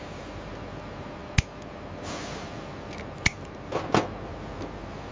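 Sharp snips and clicks from hand tools working wiring at an electrical terminal panel, with wire cutters snipping and connectors clicking. There is a single click about one and a half seconds in, another about three and a half seconds in, and a quick cluster of clicks around four seconds, all over a steady hiss, with a soft whoosh a little after two seconds.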